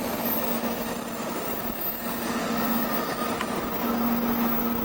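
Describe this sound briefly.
N700-series Shinkansen pulling out: the rush of its last car going past, fading as the train draws away, over a faint steady hum.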